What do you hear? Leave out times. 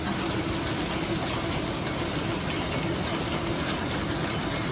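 Automatic cutlery packing machine running: a steady mechanical clatter of its mechanisms over a constant hum, with rapid fine ticking and a few sharper clicks now and then.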